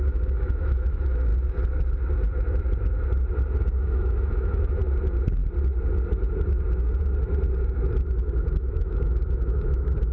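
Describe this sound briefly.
Steady wind rumble on a handlebar-mounted camera's microphone from the speed of a road-bike descent.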